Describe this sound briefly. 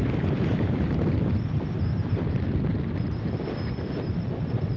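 Wind buffeting the microphone over the steady running and road noise of a moving vehicle, heard from on board.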